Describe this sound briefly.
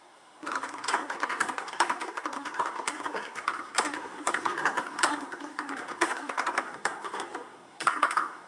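Fast typing on a mechanical keyboard.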